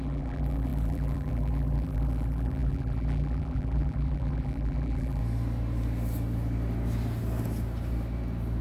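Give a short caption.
Steady low mechanical hum.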